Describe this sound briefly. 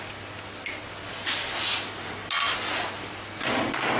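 Small steel parts of a Bosch common rail diesel injector and hand tools clinking against metal as the injector is taken apart in a clamping fixture. The clinks are scattered and sharp.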